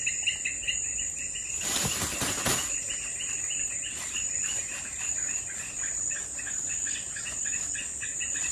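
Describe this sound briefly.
Insects chirring steadily in dense vegetation: a high continuous drone over a fast pulsing trill.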